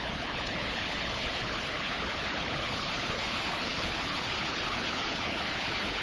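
Ocean surf breaking on a beach: a steady, even rush of waves with no distinct individual breaks.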